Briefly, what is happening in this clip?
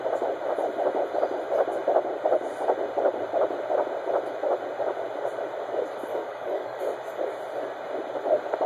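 Pocket fetal Doppler playing a 13-week fetal heartbeat: fast, even whooshing pulses at about 150 beats a minute, which the uploader finds echoey.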